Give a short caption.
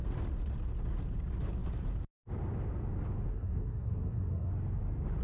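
Volkswagen Kombi van driving along a paved road: a steady low engine-and-road rumble.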